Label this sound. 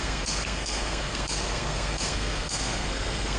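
computer mouse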